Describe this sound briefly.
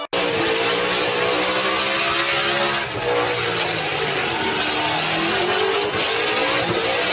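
A sport motorcycle's engine running close by, its pitch slowly rising.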